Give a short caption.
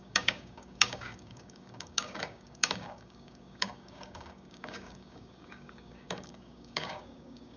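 Metal spoon stirring through thick sauce in a coated frying pan, clinking and scraping against the pan about a dozen times at irregular intervals.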